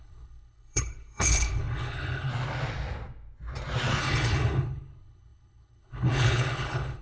Sound effects > Objects / House appliances
Moving and Handling Tea Cup
A tea cup and doing things with it.
cup, mug, slide, spoon, tea